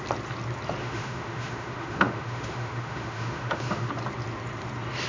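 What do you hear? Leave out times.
Wooden spoon stirring pasta and wilted spinach in a stainless steel saucepan: faint wet squishing with a few light clicks of the spoon against the pan.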